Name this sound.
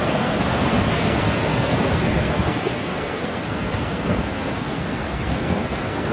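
ocean waves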